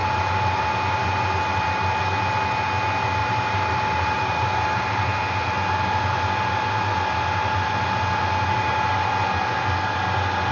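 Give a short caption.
Steady whir of a motor-driven fan with a low hum and a constant whine.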